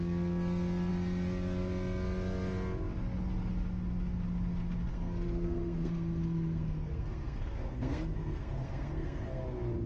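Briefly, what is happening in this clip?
Race car engine heard on board at full throttle.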